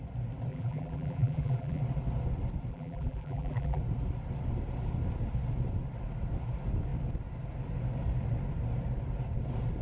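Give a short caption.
Steady low rumble of wind on the microphone and road-bike tyres rolling on asphalt at speed.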